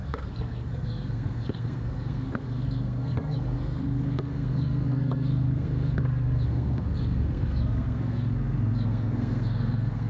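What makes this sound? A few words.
engine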